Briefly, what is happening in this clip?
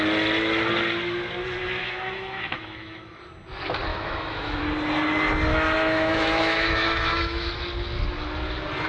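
Porsche 911 GT3 Cup race cars' flat-six engines at full throttle, passing in several loud swells. The engine pitch climbs and drops again and again through the gear changes.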